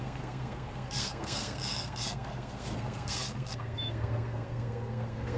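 Outboard motor running steadily at slow trolling speed, a constant low hum. Several short rustling bursts come between about a half and three and a half seconds in.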